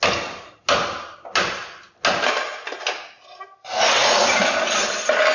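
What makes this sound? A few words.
hammer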